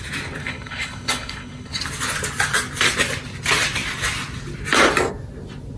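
Cardboard and plastic packaging handled by hand on a wooden table: uneven rustling with many small clicks, then one sharp knock about five seconds in, the loudest sound.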